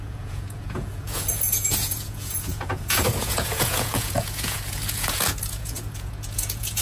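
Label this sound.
bubble wrap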